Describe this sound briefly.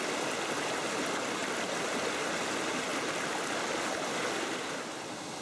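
Shallow stream running over rocks, a steady rush of water.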